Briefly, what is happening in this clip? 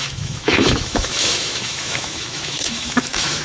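Bell pepper plants being handled while peppers are picked: leaves rustle, with scattered sharp snaps and clicks.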